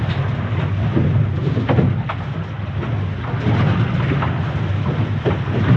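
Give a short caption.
Seawater rushing past the leeward hull of a Leopard 45 sailing catamaran, heard from inside the hull's forward cabin: a steady low rumble and hiss of water. Now and then a wave knocks against the hull.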